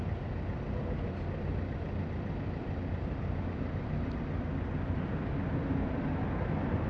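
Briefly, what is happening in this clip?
Steady outdoor background noise: a low, even rumble like road traffic.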